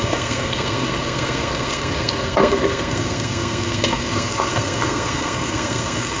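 Eggs and sausage sizzling gently in a frying pan as an omelet cooks, with one sharp clack about two and a half seconds in and a couple of light clicks after it.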